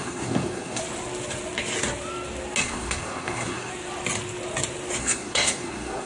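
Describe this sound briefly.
A metal spoon stirs and scrapes corned beef and potatoes in an aluminium pot.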